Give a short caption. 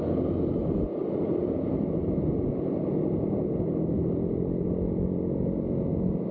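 Motor scooter riding in city traffic: its small engine hums under a loud, steady rush of wind on the microphone.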